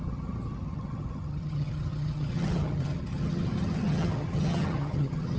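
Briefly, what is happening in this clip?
1980 Toyota pickup's 22R four-cylinder engine, just started, idling loud and steady through a straight-through glass-pack muffler.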